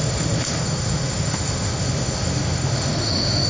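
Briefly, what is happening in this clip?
Steady high-pitched drone of insects.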